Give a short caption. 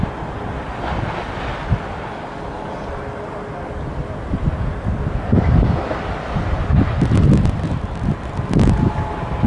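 Wind buffeting the camera microphone in low, rumbling gusts that come and go in several bouts.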